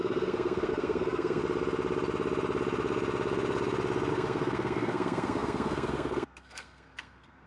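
An engine running steadily with a rapid, even pulse; it cuts off abruptly about six seconds in, followed by a few sharp clicks.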